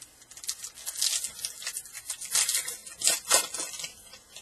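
Foil wrapper of a Topps Fire baseball card pack being torn open and crinkled: bursts of sharp crackling rips, strongest about a second in and again around three seconds in.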